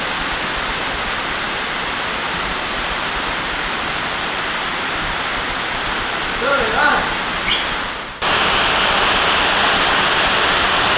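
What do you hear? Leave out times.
Steady, loud rushing of water inside a cave, an unbroken roar with no rhythm.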